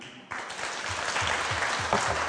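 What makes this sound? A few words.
applause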